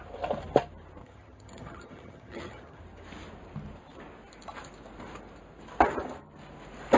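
Handling clatter and a few sharp knocks as a small homemade steel cart on gear-wheel casters is set down on a concrete floor. The two loudest knocks come near the end.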